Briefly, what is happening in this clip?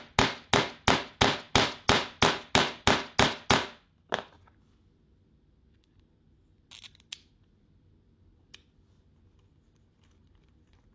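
A hammer tapping a four-pronged tee nut into a plywood block.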